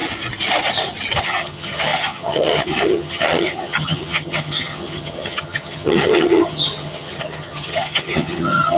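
Hands crushing and crumbling lumps of dry, dusty red sand-cement, giving an irregular run of gritty crunches and crackles as grains pour between the fingers.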